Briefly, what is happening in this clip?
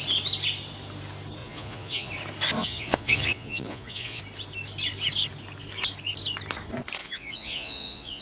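Magimix food processor motor spinning up.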